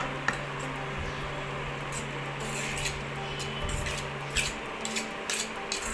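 Cooked basmati rice being tipped and pushed off a perforated steel skimmer ladle into a pan: soft rubbing and scraping with a few sharp clicks of metal. A steady low hum runs underneath and stops about four and a half seconds in.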